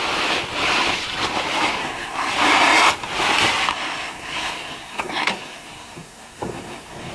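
Close-up handling sounds: a few seconds of uneven rustling, a single sharp click about five and a half seconds in, then a few light taps as a salami is handled on a wooden cutting board.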